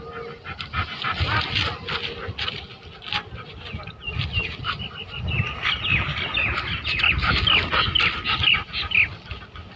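A dog panting with its mouth open, while birds chirp over and over, thickest from about four to nine seconds in.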